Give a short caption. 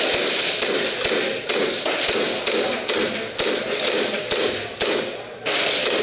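Airsoft gunfire in close quarters.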